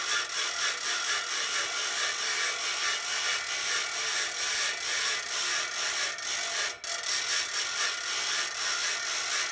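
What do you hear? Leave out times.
Hand-cranked weight winch and gearing of a homemade gravity-driven generator making a loud, fast, even mechanical rasp as the crank is turned.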